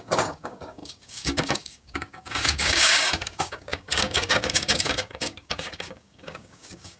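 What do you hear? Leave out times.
Handling noises: scattered taps and knocks.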